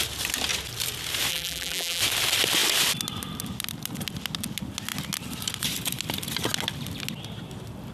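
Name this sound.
wood fire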